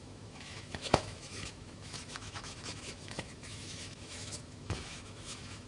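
Hands handling and flexing a worn leather wallet: quiet rubbing and rustling of the leather with scattered small clicks, starting about half a second in and stopping shortly before the end.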